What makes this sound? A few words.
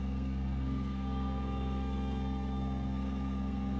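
tractor engine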